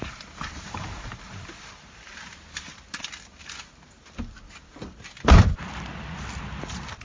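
Rustling and small clicks as someone climbs out of a car, then a car door shut with a single loud thump about five and a half seconds in.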